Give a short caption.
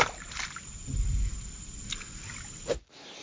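Kayak on the water: a few sharp knocks against the hull with wind on the microphone under a steady high whine.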